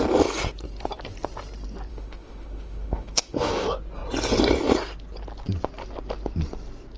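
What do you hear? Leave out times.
Close-miked mouth sounds of a person eating spicy instant noodles.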